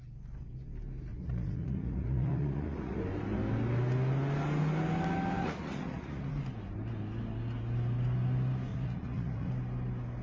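Kia Sportage 2.0 engine revving hard under acceleration, heard from inside the cabin. The pitch climbs for several seconds, drops at a gear change about five and a half seconds in, then holds steady before cutting off suddenly near the end.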